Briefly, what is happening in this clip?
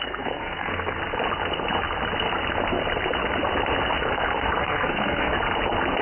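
Fish steaks shallow-frying in hot oil in a pan: the oil sizzles and crackles with many small pops, starting faint and growing steadily louder.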